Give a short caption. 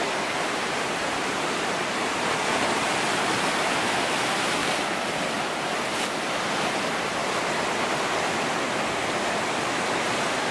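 Ocean surf breaking and washing over a rocky shoreline: a steady rushing hiss of moving water.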